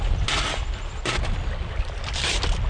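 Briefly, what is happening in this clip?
Metal clinks and knocks of a folding fire pit and charcoal chimney starter being set up on river stones, over a low rumble.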